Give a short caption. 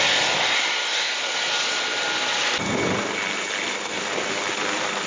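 Fire-brigade rescue helicopter's turbines and rotor running at take-off power as it lifts off the pad and climbs overhead.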